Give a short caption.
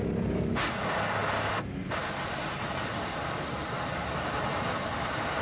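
Compressed-air blow gun hissing into the oil filler hole of a Honda CB150R engine, blowing out the last of the old oil through the open drain hole.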